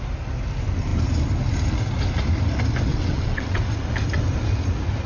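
Two-car tram passing on its rails, a low rumble that grows louder about a second in and holds, with a few short high squeaks in the middle.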